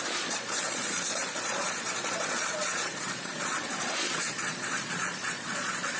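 Ballpoint pen writing on paper: faint, irregular scratching strokes of handwriting as a line of words is written.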